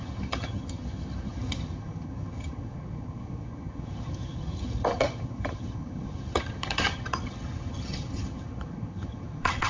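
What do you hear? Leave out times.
Hard plastic toy pieces clicking and clacking as they are lifted out of a plastic carry case and set down on a plastic tray: scattered sharp clicks, often in quick pairs.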